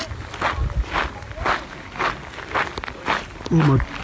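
Footsteps on dry, gravelly dirt and rock, about two steps a second, with a voice briefly near the end.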